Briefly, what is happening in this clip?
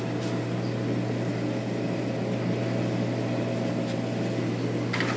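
Steady mains-frequency hum and hiss of a reef aquarium's circulation pumps and powerheads running.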